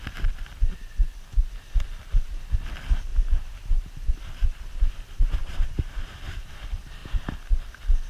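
Low, irregular thuds, about two or three a second, from a climber's boots stepping on rock and jolting a body-mounted action camera, with faint hiss above them.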